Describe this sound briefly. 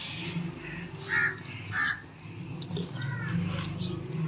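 Crows cawing faintly.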